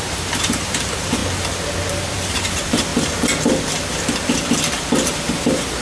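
Glass Erlenmeyer flask being swirled on a ring-stand base, giving a run of faint, irregular taps and scrapes of glass on the base, thickest about halfway through.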